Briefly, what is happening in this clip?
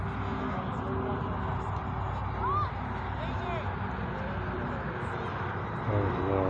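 Distant voices of players and spectators calling out across a soccer field over a steady outdoor background noise.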